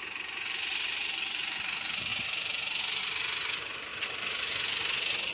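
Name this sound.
tractor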